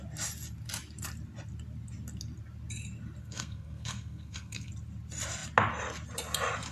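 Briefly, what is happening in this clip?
A metal fork clinking and scraping on a plate while a person eats and chews.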